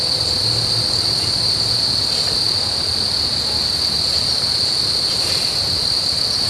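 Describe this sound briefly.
Crickets singing steadily in one unbroken high-pitched tone, faint.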